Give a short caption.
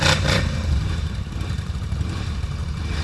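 ATV engines running and revving while the quads churn through deep mud.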